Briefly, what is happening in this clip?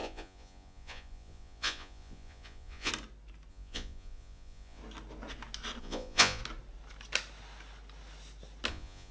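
A compact disc set into a plastic CD jewel case and the case handled on a wooden table: a string of sharp plastic clicks and taps.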